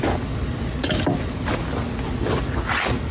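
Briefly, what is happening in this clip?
A handful of short clicks and knocks as small pieces of wood and hand tools are handled and set down on a table.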